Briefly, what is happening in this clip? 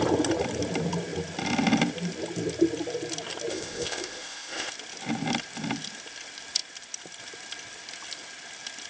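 Underwater sound on a coral reef.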